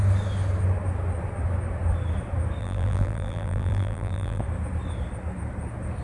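An insect chirping in short high chirps, about two a second, over a steady low rumble.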